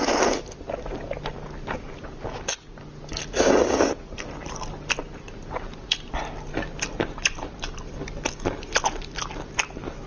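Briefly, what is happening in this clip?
Eating black bean sauce noodles.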